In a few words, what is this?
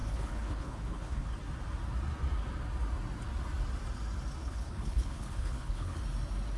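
motor vehicle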